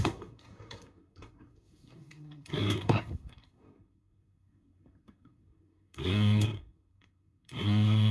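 Electric desoldering gun's vacuum pump buzzing in two short bursts, the second about a second long, each time the trigger is pressed to suck solder from a diode's pads. The owner finds it is not sucking that well. A few light knocks from handling the circuit board come first.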